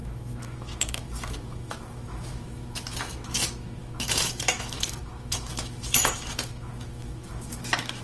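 Light metallic clicks and clinks of small watch parts and tools being handled on a bench, scattered irregularly, with a few brief rustles.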